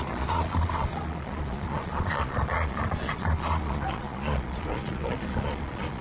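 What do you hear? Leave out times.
American bully dogs panting as they wrestle and tussle together in play.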